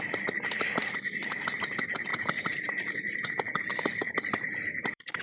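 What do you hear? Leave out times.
A knife slicing vegetables held in the hand: a rapid, irregular run of small crisp clicks as the blade cuts through, over a steady high chirring of night insects.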